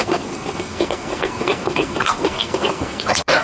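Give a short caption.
A person eating spicy stir-fried instant noodles close to the microphone: chewing with wet smacks and irregular mouth clicks.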